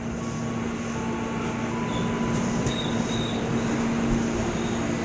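Ex-JR 205 series electric commuter train pulling into a station platform: a steady rumble of wheels on track under a constant low hum, growing slightly louder as it passes. Brief faint high squeals come about two to three seconds in.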